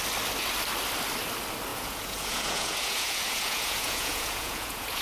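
Gentle surf: a soft hiss of waves washing ashore, swelling to a peak about halfway through and fading again.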